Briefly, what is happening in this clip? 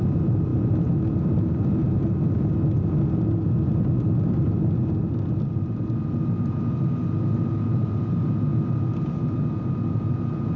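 Boeing 777-200 cabin noise during the climb after take-off: a steady, loud rumble of jet engines and airflow heard from inside the cabin.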